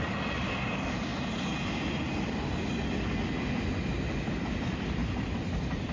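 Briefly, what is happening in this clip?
A freight train of flatcars rolling past steadily: a loud, even rumble of steel wheels on the rails with a clickety-clack over the rail joints, and now and then a faint high squeal from the wheels.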